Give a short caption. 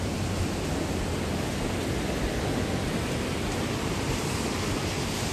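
Steady rush of a waterfall and its stream pouring over and between boulders.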